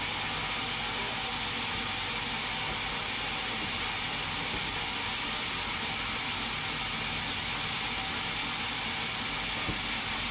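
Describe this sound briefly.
Large band sawmill running steadily, its blade cutting lengthwise through a big mahogany log to slice off boards; a constant loud machine noise with little change.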